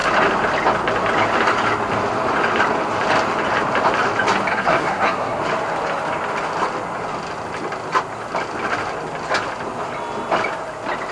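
SOR NB 12 city bus under way, heard from inside: a steady running noise with frequent rattles and clicks from the body and fittings, growing gradually quieter toward the end.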